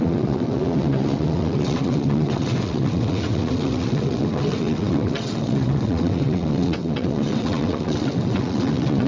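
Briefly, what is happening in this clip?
Narrow-gauge mine railway train running along the track, its wheels clattering over the rail joints with frequent clicks and knocks.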